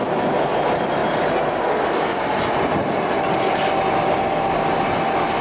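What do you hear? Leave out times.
Freight train of bogie aggregate hopper wagons passing close by, wheels rumbling and clattering over the rail joints with a steady loud roll. Thin squealing tones from the wheels ride over the rumble.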